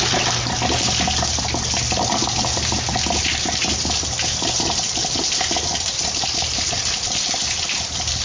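Water gushing in a steady stream out of an RV water heater's open drain-plug hole, pouring and splashing over the access door onto the ground as the tank drains.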